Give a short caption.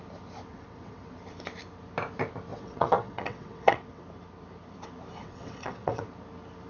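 Maple jar rings knocking and clattering against each other and the wooden workbench as they are handled and fitted together for gluing.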